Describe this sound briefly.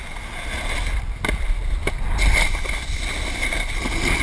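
A snowboard sliding and scraping over packed snow, a steady rushing hiss.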